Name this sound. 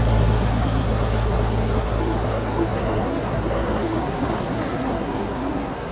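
noise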